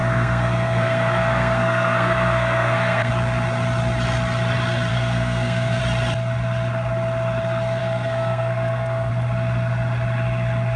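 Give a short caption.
Hot air rework station blowing hot air onto a logic board to desolder a capacitor: a steady whirring hiss with a constant faint whine.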